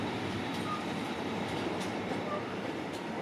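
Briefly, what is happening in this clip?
Freight train of covered steel-coil and curtain-sided wagons rolling past at a platform, a steady rumble and clatter of steel wheels on the rails.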